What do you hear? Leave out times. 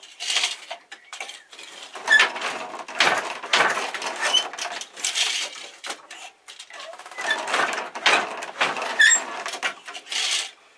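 Handloom in use for weaving.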